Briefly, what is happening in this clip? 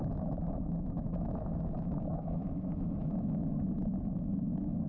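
Steady, loud drone of a vehicle travelling along a gravel dirt road, with a few faint clicks scattered through.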